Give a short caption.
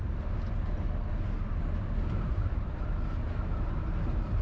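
Volvo B9R coach heard from inside its cabin at highway cruising speed: a steady deep rumble of engine and road noise with faint steady tones above it.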